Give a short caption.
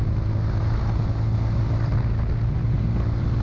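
Motorcycle engine running while riding, its pitch shifting with throttle and gear changes, with a steady rush of wind and road noise.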